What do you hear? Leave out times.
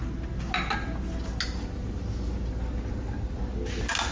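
Sharp glassy clinks of tapping against a glass beaker to knock powder down into it: a few single taps.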